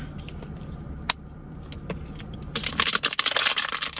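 Steady hum of an idling car heard inside the cabin, with a single click about a second in. From near three seconds a burst of rapid crackling and clicking sets in and is the loudest sound.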